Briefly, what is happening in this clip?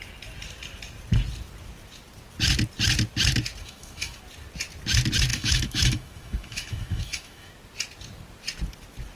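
Airsoft electric rifle (AEG) firing full-auto bursts.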